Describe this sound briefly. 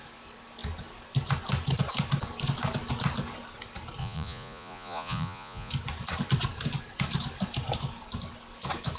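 Typing on a computer keyboard.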